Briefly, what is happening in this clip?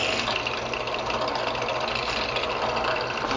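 Benchtop drill press running, its 1/2-inch Forstner bit boring holes into a pine block.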